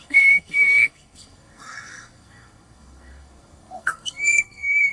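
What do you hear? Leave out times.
Juvenile pied butcherbird singing.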